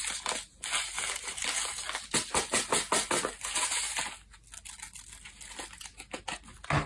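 Diamond-painting drills rattling in a plastic drill tray as it is handled, with plastic crinkling, a dense run of small clicks for about four seconds. Then come a few faint ticks and a single sharp clack near the end.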